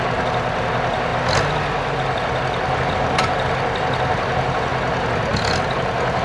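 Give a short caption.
Farmall Super C tractor's four-cylinder gasoline engine running steadily while dragging freshly tilled dirt, growing slowly louder as the tractor comes closer. A few sharp clicks sound over it.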